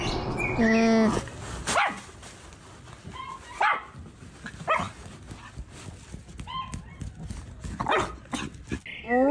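Small Pomeranian dogs barking: several sharp, separate yaps, a second or two apart. Just before the end a loud spotted hyena whoop begins, rising in pitch.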